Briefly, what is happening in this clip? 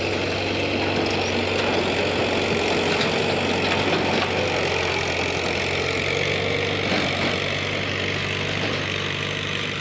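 Diesel farm tractor engines running under load as they pull trailers.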